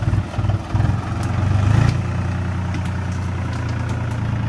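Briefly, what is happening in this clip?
New Holland 4710 tractor's three-cylinder diesel engine running steadily as the tractor drives through thick brush.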